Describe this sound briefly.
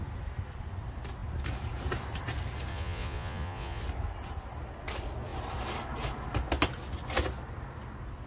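Boxed appliances and cardboard being handled and shifted on a liquidation pallet: scattered knocks and thumps at irregular times.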